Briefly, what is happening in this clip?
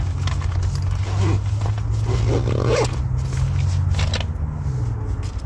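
Hands rummaging in a fabric makeup bag: rustling, with small clicks and scrapes of items being moved, over a steady low hum.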